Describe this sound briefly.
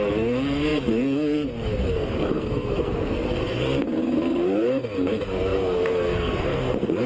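Two-stroke Honda motocross bike engine under way, revving up and backing off again and again as the rider accelerates and shifts around the dirt track.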